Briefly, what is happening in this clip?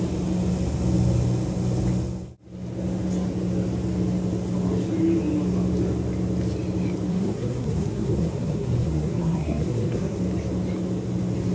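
Steady hum of supermarket refrigerated display cases, a low drone made of a few constant pitches.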